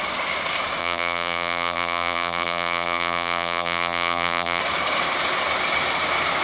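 Diesel locomotive idling steadily, a constant engine hum with a faint steady whine above it.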